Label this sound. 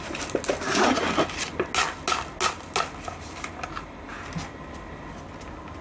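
cup lid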